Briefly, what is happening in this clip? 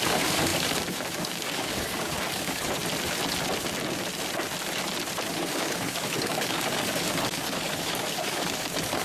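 Heavy wind-driven rain mixed with small hail pelting grass, gravel and pavement: a dense, steady hiss that shifts slightly in tone a few times.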